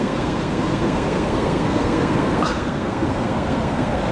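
Steady, loud rush of rough surf and wind buffeting the microphone, with a faint short click about two and a half seconds in.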